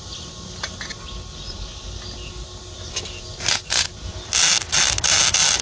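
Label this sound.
welder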